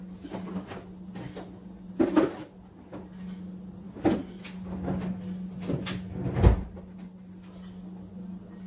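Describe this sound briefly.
Kitchen handling sounds: a dozen or so separate knocks and clunks as a refrigerator door and drawers are opened and closed and vegetables are set down on a granite countertop, with a plastic bag rustling, over a steady low hum.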